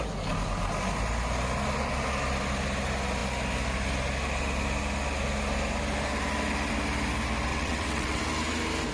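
Diesel engines of a Mahindra 585 DI tractor and a JCB 3DX backhoe loader running steadily as the tractor drags a loaded sugarcane trailer out of mud under heavy load; the engine note drops a little near the end.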